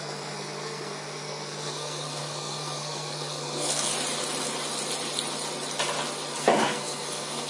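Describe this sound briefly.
Drumsticks simmering in water in a covered nonstick pan on an induction cooktop, over the cooktop's steady hum.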